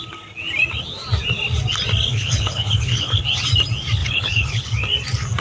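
Several small birds chirping and twittering, many short overlapping calls and whistles, over a low rumble.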